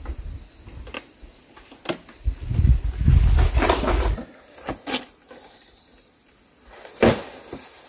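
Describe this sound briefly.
Insects chirping in a steady high drone, with rustling of leaf thatch, scattered knocks of bamboo poles and stretches of low rumble as someone moves about on a thatched roof.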